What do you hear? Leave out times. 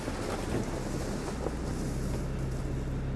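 Car driving slowly on a snowy, icy gravel driveway: a steady hiss of tyre and road noise.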